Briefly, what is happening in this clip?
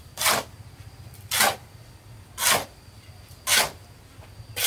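Steel shovel scraping into a pile of sand and cement on a concrete slab, turning mortar by hand.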